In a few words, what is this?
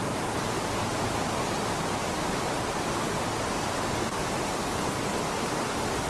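waterfall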